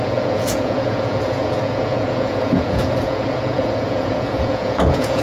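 Handling knocks on a worktable: a light tap about two and a half seconds in and a sharper knock near the end, over a steady hum.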